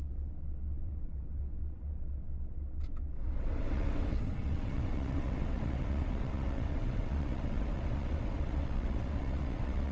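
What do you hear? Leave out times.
A car engine idling with a steady low rumble, heard inside the cabin.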